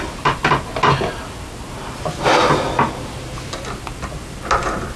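Metal parts of a Corbin bench swaging press and its die clicking and knocking as a bullet is worked in it: a few sharp clicks in the first second, a short rush of scraping noise about halfway, then single clicks at about three seconds and near the end.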